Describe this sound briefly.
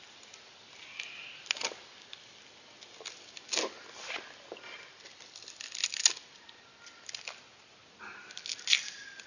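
A wooden stick scraping and prodding crisp-edged fried eggs in a frying pan: irregular scrapes and crunches as the browned egg breaks up, with a few sharp clicks of the stick against the pan.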